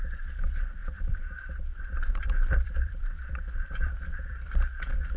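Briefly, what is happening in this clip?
Scott Gambler downhill mountain bike rolling fast over a rough, rocky trail, heard through a helmet-mounted camera: a steady low rumble with frequent sharp knocks and rattles as the wheels hit rocks and roots, and a steady high hum underneath.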